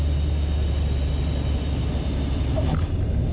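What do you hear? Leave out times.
Beechcraft A36 Bonanza's piston engine and propeller heard in the cabin as the power comes back to idle for landing.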